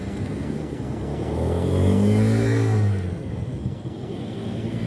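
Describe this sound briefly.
Street traffic passing close.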